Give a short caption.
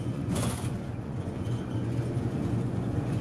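Inside a moving route bus: steady engine and road noise, with a few short knocks and rattles from the cabin along the way.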